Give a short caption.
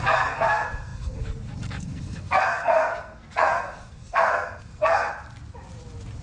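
American Bully puppies barking in short, high yips, about eight of them in small clusters, some coming in quick pairs.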